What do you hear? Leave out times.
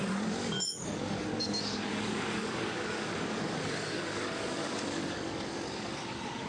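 Street traffic: motor vehicle engines running and passing over a steady road-noise hiss.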